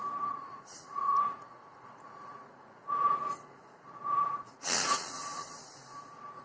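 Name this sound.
garbage truck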